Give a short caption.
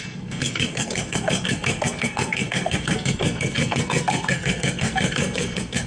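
Whisk beating eggs in a stainless steel bowl.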